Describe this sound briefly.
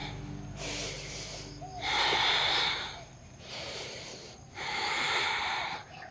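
A woman breathing deeply in and out: about three full breaths, each a breathy rush with short pauses between, alternating a longer, louder breath with a shorter, softer one. The breaths are paced to a slow yoga side-bend.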